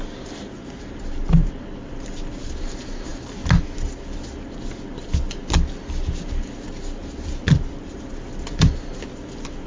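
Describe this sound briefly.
Gloved hands handling a stack of trading cards.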